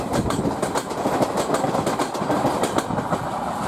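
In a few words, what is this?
train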